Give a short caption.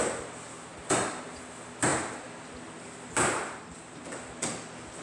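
Cardboard carton around a boxed kitchen range being pulled apart.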